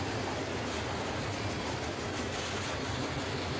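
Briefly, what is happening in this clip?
Freight train of container-loaded cars passing close by: steel wheels rolling on the rails, loud and steady throughout.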